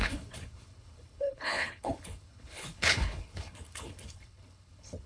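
A few short, breathy huffs and snorts from a black Shiba Inu, spaced a second or more apart, the first with a brief falling grumble.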